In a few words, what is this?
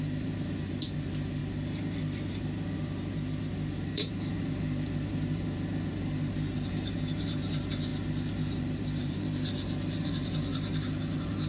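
toothbrush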